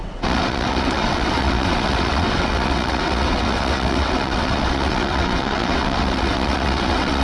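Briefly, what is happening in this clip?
Steady wind rush over a low vehicle rumble on a snow-choked street in a blizzard.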